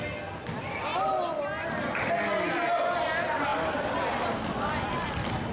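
Voices calling out over one another on a basketball court, with a basketball bouncing on the hardwood floor.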